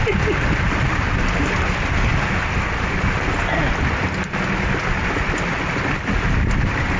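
Heavy rain falling on a small open boat, a steady hiss of drops with a low rumble beneath.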